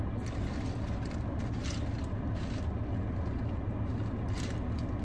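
Car engine idling, heard from inside the cabin as a steady low rumble, with a few faint handling noises from a plastic cup and lid.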